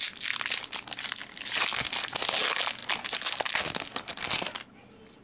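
Foil Pokémon TCG booster pack wrapper crinkling and crackling as it is torn open by hand, stopping about a second before the end.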